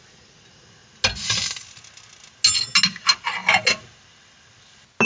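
An aluminium kettle and its lid being handled on a gas hob: a brief scrape about one and a half seconds in, then a quick run of light metal clicks and clinks, and a single ringing clink near the end.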